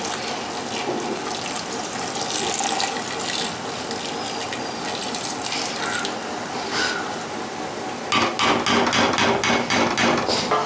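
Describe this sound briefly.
Water poured from a vessel into a large aluminium pot of half-cooked biryani rice, a steady splashing trickle, topping up the cooking water because the level is low.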